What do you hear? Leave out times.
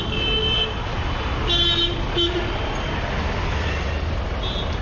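Busy city street traffic: a steady rumble of passing motor scooters and cars.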